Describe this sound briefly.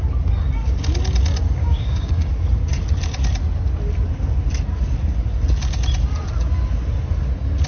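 Outdoor ambience.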